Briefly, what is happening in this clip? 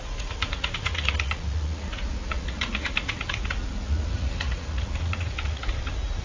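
Typing on a computer keyboard.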